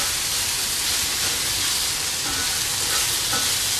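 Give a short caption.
Diced chicken thigh sizzling steadily on a Blackstone flat-top griddle.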